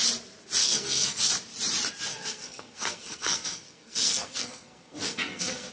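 Pencil sketching on the paper page of a drawing book: faint, irregular scratchy strokes, about a dozen short ones at uneven spacing.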